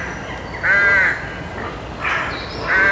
Friston Forest, Cuckmere Valley, East Sussex, UK - Evening crows
Crows and other birds squawking in Friston Forest.
(zoom H4n internal mics)
Seaford, East Sussex, UK, 2 April 2015